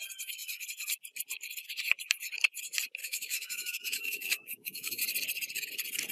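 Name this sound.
rubbing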